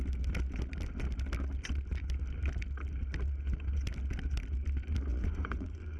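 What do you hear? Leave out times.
Mountain bike riding over a rough, stony dirt trail, heard from a camera mounted on the handlebar: a heavy low rumble of wind and vibration on the microphone, tyres on gravel, and constant rattling clicks as the bike jolts over rocks.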